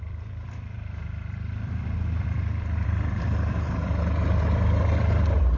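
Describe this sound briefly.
Kubota Z482 two-cylinder diesel of an Aixam microcar running under load as the car drives through deep snow on chained tyres, with the noise of the tyres churning snow.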